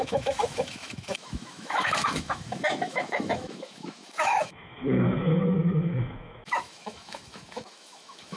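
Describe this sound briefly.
A flock of domestic chickens clucking and calling.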